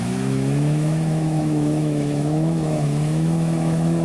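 Suzuki 4x4's engine revving hard and held at high revs as it ploughs through deep water and mud. The pitch dips briefly right at the start, then climbs and holds with a slight waver, over the spray of churned mud and water.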